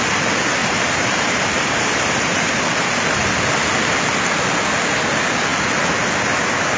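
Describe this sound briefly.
A large waterfall pouring down a rock face onto rocks and into a pool: a steady, unbroken rushing of falling water.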